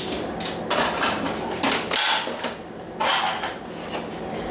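Plastic freezer-container lids clattering and knocking together as they are rummaged through and pulled out of a lower kitchen cabinet, in several short bursts of rattle.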